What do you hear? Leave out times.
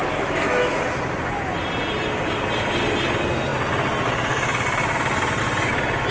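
Busy road traffic: vehicle engines running and cars passing in a steady din.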